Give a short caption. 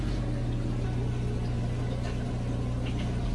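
A steady low mechanical hum that runs unchanged throughout, with faint background noise over it.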